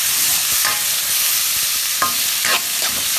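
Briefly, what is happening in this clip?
Chopped onions and tomatoes sizzling in hot oil in a metal wok, stirred with a spatula that clicks and scrapes against the pan.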